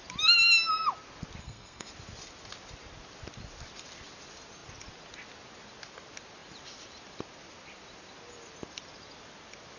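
A cat gives one drawn-out meow about half a second in, rising, holding and then falling in pitch.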